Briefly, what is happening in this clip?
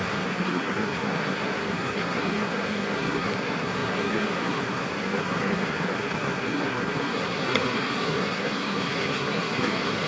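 HMT Stallion 100 SU CNC lathe running a turning cycle with coolant flowing: a steady machine and coolant noise.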